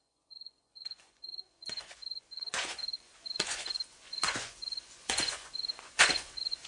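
A high, insect-like chirp repeating steadily about two or three times a second. Over it, a rhythmic noisy stroke comes about once a second, growing louder and becoming the loudest sound.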